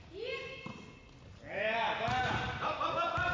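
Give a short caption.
Several high-pitched young voices calling and shouting over one another throughout, echoing in a large sports hall, mixed with the sharp thuds of a volleyball being hit and bouncing on the floor.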